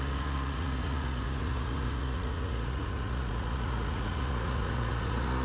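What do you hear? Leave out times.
Motorcycle engine running under way through mountain bends.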